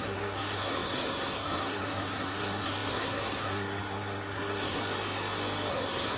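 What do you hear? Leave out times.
Bench polishing motor running with a steady hum while a small metal watch-bracelet part is pressed against its spinning cloth buffing wheel, giving a hissing rub.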